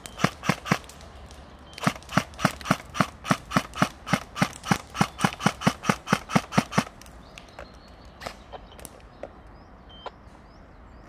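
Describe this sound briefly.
Airsoft guns firing: scattered single shots.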